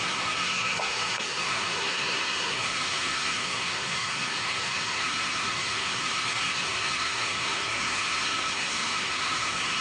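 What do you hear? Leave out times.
Steady shop hum.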